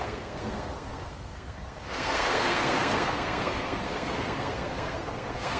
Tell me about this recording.
Sound of the waves, Zoom H2n MS+XY